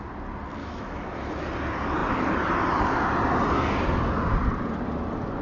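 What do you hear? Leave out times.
Bicycle riding.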